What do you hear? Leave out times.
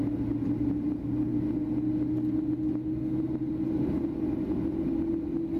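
Cabin noise of a Boeing 737-800 taxiing, its CFM56-7B turbofans running in a steady drone.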